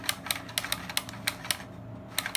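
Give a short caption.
Kodak KB-10 35mm film camera being rewound by hand.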